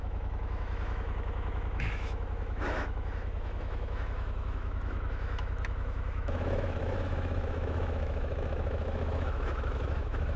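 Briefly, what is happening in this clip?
Motorcycle engine running steadily.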